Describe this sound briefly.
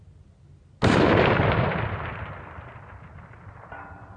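A single shot from a .308 bolt-action rifle.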